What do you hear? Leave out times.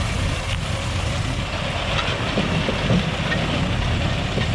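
Engine-driven corn harvest machinery running steadily: a continuous loud engine and machine din with no break.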